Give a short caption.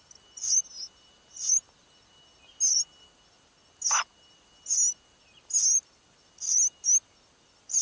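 Songbird nestlings begging in the nest.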